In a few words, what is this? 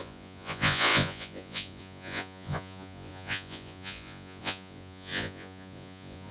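card pack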